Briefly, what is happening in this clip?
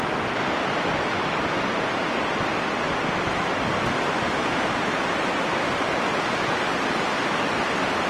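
Steady rush of surf on a sandy beach: a continuous even wash with no separate wave crashes standing out.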